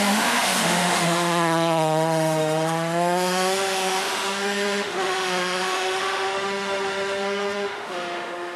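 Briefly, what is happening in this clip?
Rally car engine at full throttle on a special stage, the revs climbing and dropping again and again through gear changes and braking as the car passes.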